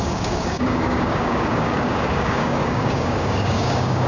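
Steady rushing background noise with no distinct events, changing abruptly about a second in.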